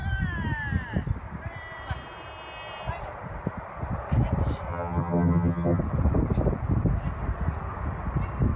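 Two high-pitched animal calls early on: a cluster of falling cries, then a steady held call lasting about a second and a half. Under them is a low rumble with irregular thumps, strongest in the middle.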